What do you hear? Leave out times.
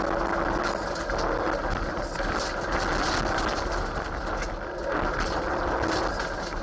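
Mitsubishi Lancer Evolution VII Group A rally car's turbocharged four-cylinder engine working hard at speed on a gravel stage, heard from inside the cabin, its pitch rising and falling through gear changes.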